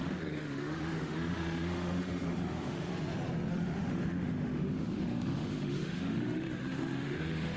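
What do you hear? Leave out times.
Several Honda CRF230 four-stroke single-cylinder dirt bikes racing, their engines revving up and down over and over as the riders open and close the throttle through the corners.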